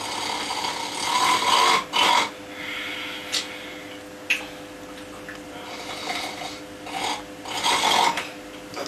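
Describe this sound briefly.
A person snoring in sleep.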